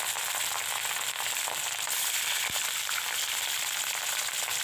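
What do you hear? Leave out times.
Pieces of fish frying in hot oil in a kadai.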